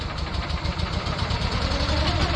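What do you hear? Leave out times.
Gas engine of a log splitter being started: a few short bursts.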